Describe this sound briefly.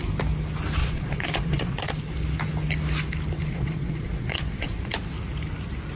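Prairie dog gnawing a monkey biscuit held in its paws: faint, irregular crunching clicks over a low steady hum.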